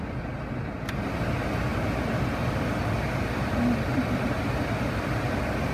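Steady cabin noise inside a car with its engine running, with a single sharp click about half a second in.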